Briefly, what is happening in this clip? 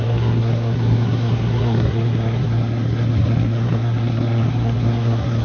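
P-51D Mustang's Packard Merlin V-1650-7 V12 engine and propeller running steadily at low power while taxiing, a deep, even drone with no revving.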